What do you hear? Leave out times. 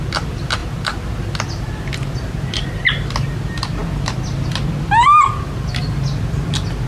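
A few short, high animal calls.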